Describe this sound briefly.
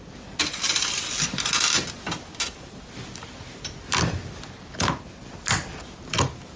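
Small charms and a starfish being picked out of thick slime, with soft crackles and clicks.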